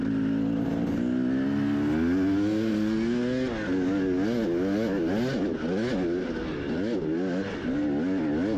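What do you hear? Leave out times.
Dirt bike engine running hard under riding load, its pitch rising and falling repeatedly with the throttle.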